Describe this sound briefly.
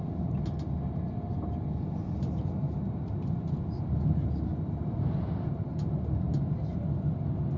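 Steady low rumble inside the passenger saloon of an Avanti West Coast Class 390 Pendolino electric train running at speed, with a faint steady tone above the rumble.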